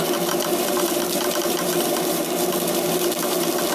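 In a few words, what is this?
frying onions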